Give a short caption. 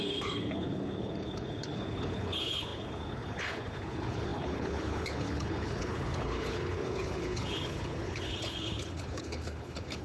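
Street traffic noise with several short vehicle horn toots.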